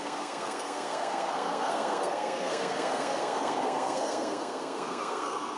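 Steady rushing noise that swells in the middle and eases off near the end.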